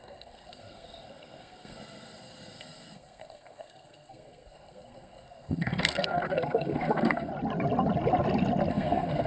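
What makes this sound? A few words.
scuba bubbles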